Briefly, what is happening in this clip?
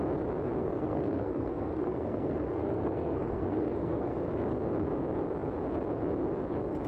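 Steady rushing noise inside a moving car: road and wind noise heard from the cabin, even in level throughout.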